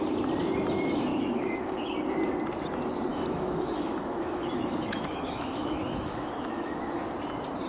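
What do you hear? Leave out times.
Many wild songbirds singing and chirping, with short calls scattered throughout, over a steady background noise.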